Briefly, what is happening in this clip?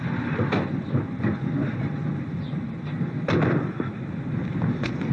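Street traffic noise, with a few sharp knocks and clicks.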